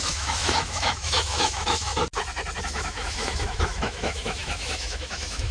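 Sighthound-type hunting dogs panting, in quick, even breaths.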